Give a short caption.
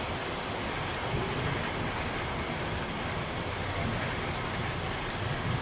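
Heavy rain pouring down onto wet ground and standing water, a steady hiss.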